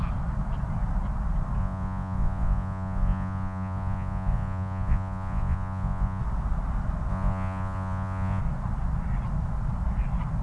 Moorlinse, Berlin Buch - near the pond, ambience
07:19 Moorlinse, Berlin Buch
Deutschland, December 2020